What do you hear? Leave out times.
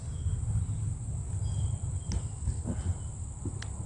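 Steady high-pitched insect chorus droning through the woods, with faint short chirps repeating underneath.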